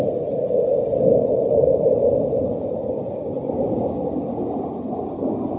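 Low, steady outdoor rumble with no distinct events, its level wavering slightly.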